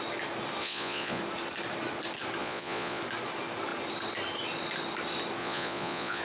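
Small dog gnawing a plastic toothbrush: irregular faint clicks and ticks of teeth on the plastic, with a louder clatter of clicks near the end.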